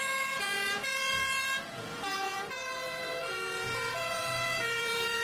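Two-tone sirens of a convoy of fire engines, the Austrian and German style of siren that alternates between a high and a low note. More than one siren sounds at once, out of step with each other.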